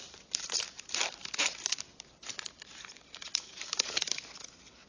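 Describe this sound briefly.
A trading-card pack wrapper being torn open and crinkled by hand.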